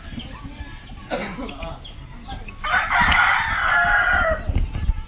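A rooster crowing once, a single long call of nearly two seconds starting about three seconds in.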